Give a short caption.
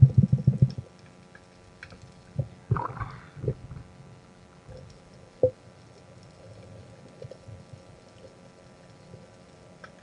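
Underwater sound heard through an action camera's waterproof housing.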